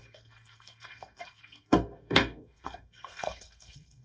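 Water splashing in a bathroom sink as a safety razor is rinsed, with two louder splashes about two seconds in.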